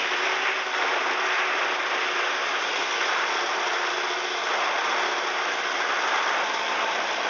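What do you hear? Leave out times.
Snowmobile engine running under way over packed snow, under a constant dense hiss from the track and snow.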